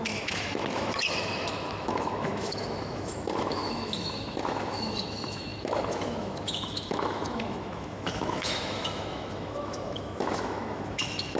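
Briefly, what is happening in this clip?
Tennis rally on an indoor hard court: racket strikes and ball bounces at a steady rally pace.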